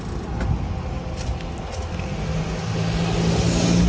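A road vehicle's engine running on a nearby street, with a low steady hum that grows louder toward the end as it comes closer, over a low rumble of wind on the phone's microphone.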